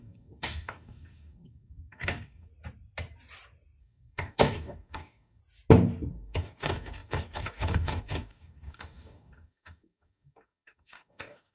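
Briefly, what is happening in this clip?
Small metal and plastic parts of a Stihl 017 chainsaw's carburetor and throttle linkage clicking, tapping and knocking as they are fitted by hand, in an irregular run of short sharp sounds.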